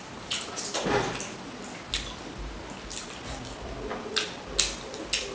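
Close-miked wet eating sounds: rice and fish curry eaten by hand and chewed, with irregular short wet clicks and smacks.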